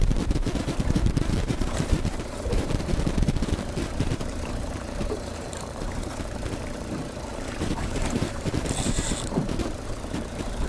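Wind buffeting the microphone over the wash of choppy waves against a fishing boat's hull, easing for a couple of seconds midway.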